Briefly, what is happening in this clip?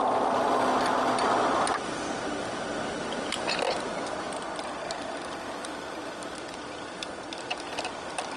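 Scattered light metallic clicks and taps from hands fitting a crimped battery cable and its terminal hardware.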